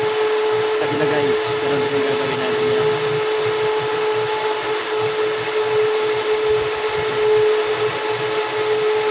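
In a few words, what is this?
machine motor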